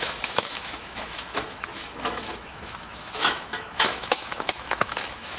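Bundle of thin dry branches handled and dragged over gravel and dry fallen leaves: rustling and scraping with irregular sharp snaps and clicks, several in quick succession about four seconds in.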